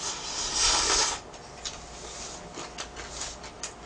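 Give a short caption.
A person eating instant ramen noodles.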